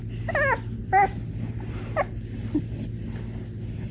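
Very young cocker spaniel puppies squeaking: a wavering squeal about half a second in, a shorter squeak just after a second, and a faint thin one around two seconds.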